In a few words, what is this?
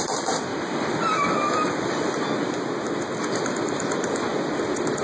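computer keyboard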